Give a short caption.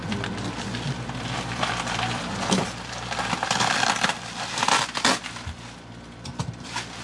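Plastic bubble wrap crinkling and crackling as it is pulled off a mantel clock, with many sharp crackles.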